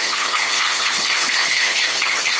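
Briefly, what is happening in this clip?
Cocktail glassware clinking and knocking as a daiquiri is built in a Boston shaker.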